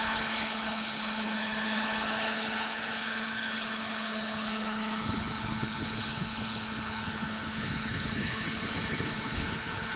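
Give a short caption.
Radio-controlled model helicopter's engine and rotors running in flight, a steady whine whose pitch drifts slowly up and down.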